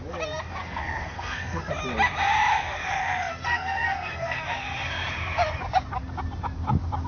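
Gamecocks crowing one after another from their pens, with chickens clucking in between.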